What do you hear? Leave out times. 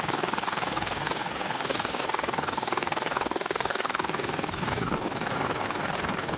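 Eurocopter EC120 Colibri helicopter running close by.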